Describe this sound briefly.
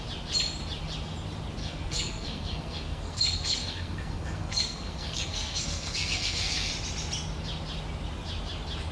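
Sparrows chirping.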